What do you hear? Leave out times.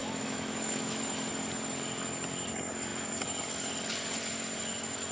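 Outdoor insect sound.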